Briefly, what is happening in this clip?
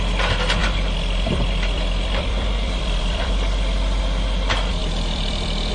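Mack Superliner log truck's diesel engine running steadily while its knuckleboom loader works, with a few sharp knocks as the timber mats are handled.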